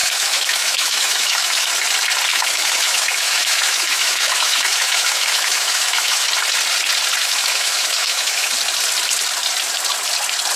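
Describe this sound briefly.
Shower water pouring from an overhead bamboo pipe and splashing down over a person and the ground below, a steady spattering.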